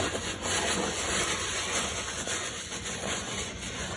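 Paper towel rustling and rubbing as hands are wiped off, the crumpled towel scrunched between the fingers.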